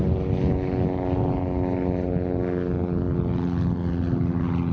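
Single-engine propeller airplane flying low past, its engine drone steady and loud, the pitch sinking slowly as it goes by.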